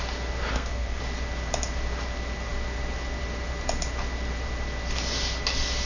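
Computer mouse buttons clicking a few times, about two seconds apart, over a steady low electrical hum.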